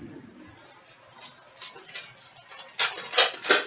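Trading cards being handled and sorted by hand, with faint scratchy rustles and light clicks of card on card. They start about one and a half seconds in and are loudest in the last second.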